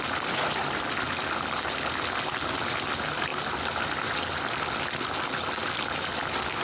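Chicken and bottle gourd curry simmering in a nonstick wok: a steady bubbling hiss with many small pops.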